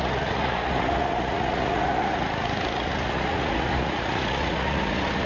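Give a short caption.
Go-kart engine running hard on a lap, heard from on board the kart, its pitch rising and falling through the corners.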